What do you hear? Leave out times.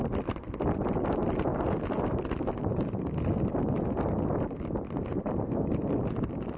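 Wind buffeting the microphone of a camera on a moving bicycle: a steady, flickering rush of noise with no break.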